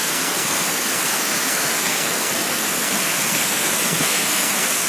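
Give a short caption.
A tall waterfall pouring down a rock face onto rocks and into a pool: a steady, even rush of falling water.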